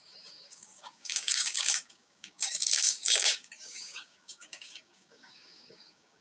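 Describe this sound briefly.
Scattered handling noises of food and wrappers over a metal tray: light clicks, scrapes and rustling.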